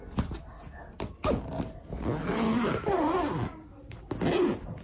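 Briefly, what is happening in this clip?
Zipper of a fabric storage bag being pulled shut around the lid in four runs.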